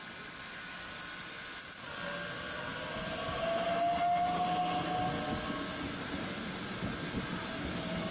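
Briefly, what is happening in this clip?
Talent 2 electric multiple unit pulling out and running past, a rising whine over the running noise of its wheels on the rails.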